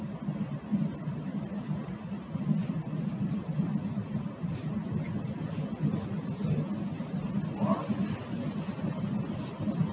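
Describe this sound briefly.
Low-level steady background noise: a low hum with a constant high-pitched whine over it, and a few faint scattered clicks.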